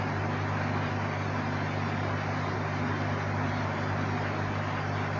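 A steady low hum under a constant hiss, unchanging throughout.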